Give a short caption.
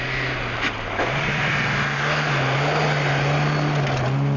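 Saab 99 EMS rally car's 2.0-litre four-cylinder engine revving hard on a snow stage, its pitch climbing in steps through the gears, with the tyres hissing through snow and gravel.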